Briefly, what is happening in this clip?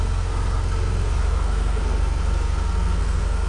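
Carburetted 2.4-litre four-cylinder engine of an Opel Rekord E2 wagon (Omega A C24NE engine on a Varajet II carburettor) idling steadily, heard at the exhaust with an even beat.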